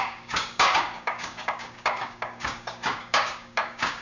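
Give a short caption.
Knife roughly chopping fresh cilantro, leaves and stems, on a plastic cutting board.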